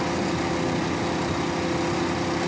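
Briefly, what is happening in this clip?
GeoTech PCS 150L chipper shredder's 15 hp Loncin single-cylinder four-stroke petrol engine running steadily at working speed while branches are fed into the hopper and chipped. Its tone shifts a few times as the load changes.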